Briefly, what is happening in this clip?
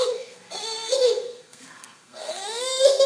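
A toddler's high-pitched laughing squeals, in five bursts: three short ones.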